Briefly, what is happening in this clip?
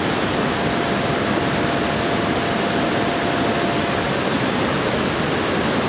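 A swollen river rushing steadily, running high and fast after about three hours of rain.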